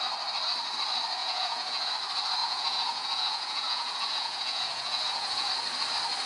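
OO gauge model train running along the track: a steady mechanical whir and rattle from the locomotive's motor and its wheels on the rails.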